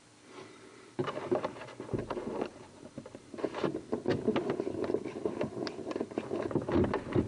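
Hand screwdriver turning a screw into the wooden underside of a foosball table: rough scraping and grinding with irregular clicks and knocks, starting about a second in.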